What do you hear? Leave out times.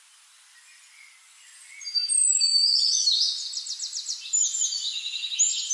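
Songbirds singing in bursts of rapid, high trills and chirps.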